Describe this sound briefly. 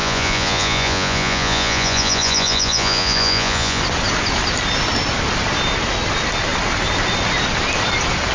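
Steady rain falling.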